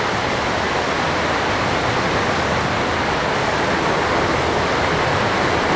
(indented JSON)
{
  "title": "前洲子, 淡水區, New Taipei City - At the beach",
  "date": "2016-04-15 09:42:00",
  "description": "At the beach, Aircraft flying through, Sound of the waves\nZoom H2n MS+XY + H6 XY",
  "latitude": "25.22",
  "longitude": "121.44",
  "altitude": "3",
  "timezone": "Asia/Taipei"
}